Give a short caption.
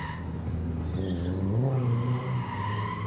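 Drift cars sliding round the track, two in tandem: engines revving up and down hard with continuous tire squeal.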